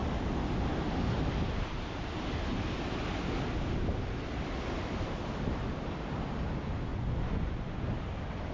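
Hurricane storm surf surging and washing in foam around the legs of wooden beach-access stairs, with strong wind buffeting the microphone throughout.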